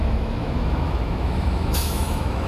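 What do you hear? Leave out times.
Neoplan bus engine idling with a steady low rumble.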